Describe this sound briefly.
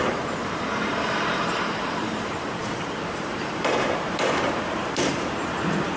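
Bangs and clatters of waste being dumped into a caged tipper truck.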